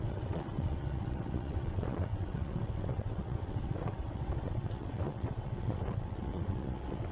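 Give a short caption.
Harley-Davidson Road King's V-twin engine running under way at a steady cruise, with wind and road noise.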